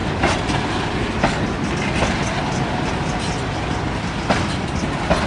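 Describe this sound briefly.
Freight train of tank cars rolling past close by.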